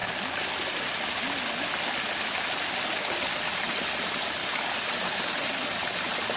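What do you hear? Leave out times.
Small shallow stream running and splashing over stones: a steady, even rush of water.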